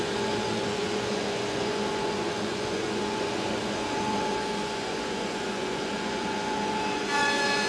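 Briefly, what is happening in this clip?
A few scattered clicks and knocks as a flattening bit is handled and fitted into a CNC router's spindle.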